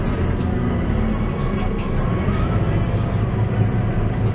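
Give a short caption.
Scania K230UB bus's rear-mounted five-cylinder diesel engine running while the bus is under way, heard from inside the passenger cabin. It is a steady low engine drone mixed with road and body noise.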